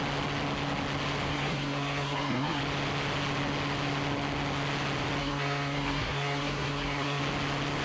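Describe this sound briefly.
Gyroplane engine and propeller running steadily at low power, one even unchanging note.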